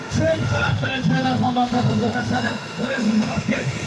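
Several men's voices talking over one another close by, with a low murmur of the crowd behind.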